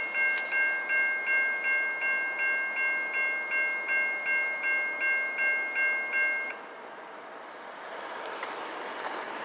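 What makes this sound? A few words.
crossing bell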